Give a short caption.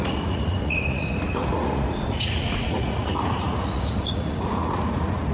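Tennis rally on a hard court.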